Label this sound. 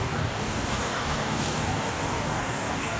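diesel locomotive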